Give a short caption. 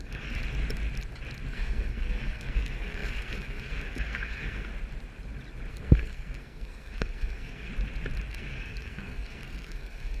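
Skis hissing steadily over snow on a downhill run, with wind rumbling on the camera microphone.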